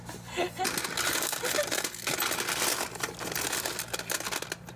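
Small hard objects being rummaged through in a metal tin: dense, irregular rattling, clicking and rustling.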